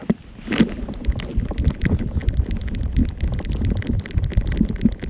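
Wind buffeting and rubbing noise on a 360 camera strapped to a small dog's harness as the dog moves: a steady low rumble with dense, irregular scratchy clicks, and a single louder knock about a second in.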